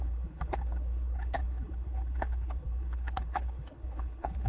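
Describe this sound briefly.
Curved plastic pieces of a Ravensburger 3D puzzleball clicking and tapping as they are handled and pressed into place: irregular sharp clicks, a few louder than the rest, over a steady low hum.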